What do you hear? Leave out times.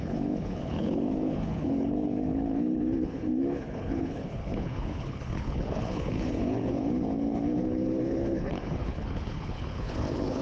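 Enduro motorcycle engine being ridden on a dirt track, its pitch repeatedly rising and falling as the throttle is opened and closed through the gears, over a constant low rumble.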